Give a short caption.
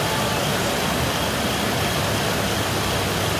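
Idling vehicle engine at a roadside scene. It starts as a low background hum.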